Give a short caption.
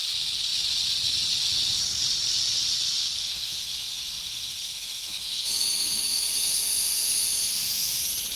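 Snake hissing: a continuous high hiss that doesn't let up.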